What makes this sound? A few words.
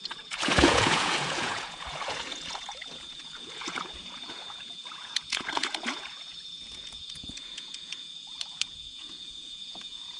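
water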